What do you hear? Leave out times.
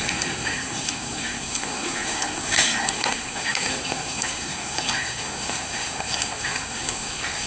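Warmink Dutch mantel clock's mechanical movement ticking steadily.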